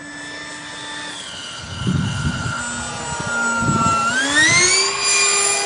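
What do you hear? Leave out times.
Radio-controlled Eurofighter model jet in flight, its engine whining and changing pitch with the throttle. The pitch dips.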